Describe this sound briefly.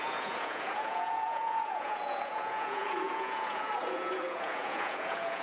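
An audience giving a standing ovation.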